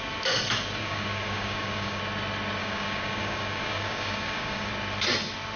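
X-ray fluoroscopy unit humming steadily while it is switched on to screen a barium swallow. A short hissing click comes as it starts and another as it cuts off.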